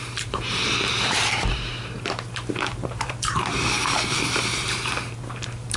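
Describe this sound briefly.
Close-miked mouth sounds of someone eating a Dairy Queen M&M Blizzard by the spoonful: wet chewing and smacking, with irregular crunches of candy pieces.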